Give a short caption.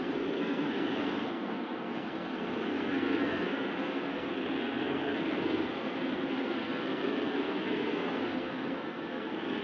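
Vintage diesel locomotives working hard under load, hauling a loaded grain train up a steep grade.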